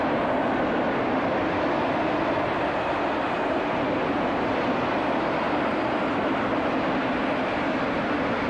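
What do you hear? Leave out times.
ET41 electric locomotive and its long train of Eaos open freight wagons rolling past close by.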